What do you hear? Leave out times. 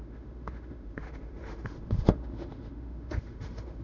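Trading-card packs and boxes being handled on a table: scattered light taps, clicks and rustles.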